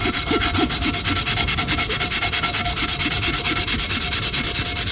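Scrubbing a frying pan with cleaning paste, a fast, even back-and-forth rub at about six strokes a second, working at baked-on grease stains on the pan's coating.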